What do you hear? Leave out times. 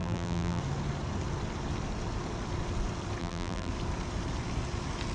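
Wind buffeting the microphone, an unsteady low rumble throughout.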